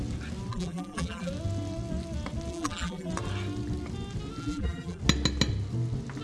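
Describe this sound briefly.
Sliced beef with garlic and ginger sizzling in a frying pan while a utensil stirs and scrapes it around the pan.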